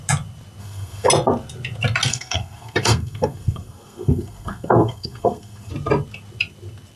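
Irregular light clicks and knocks, about a dozen spread over several seconds, from hands handling an open AV receiver's chassis and front panel.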